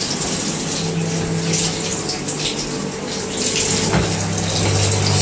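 Kitchen tap running into a sink, with a steady hum beneath it and a short clink about four seconds in.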